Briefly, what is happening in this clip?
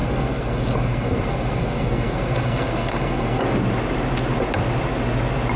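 Scattered light clicks and knocks of kitchen utensils as crepe batter is stirred in a plastic tub and ladled onto a crepe griddle, over a steady low hum of kitchen equipment.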